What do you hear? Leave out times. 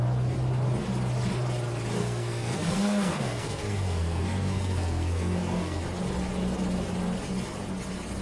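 Demolition-derby minivan engines running and revving.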